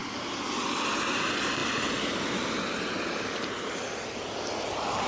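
Road vehicle passing: tyre and engine noise swells about half a second in and eases off, and a second vehicle approaches near the end.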